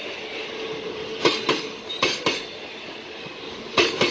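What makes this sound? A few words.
freight train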